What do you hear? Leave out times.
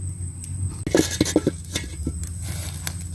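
A large knife chopping raw chicken on a wooden plank.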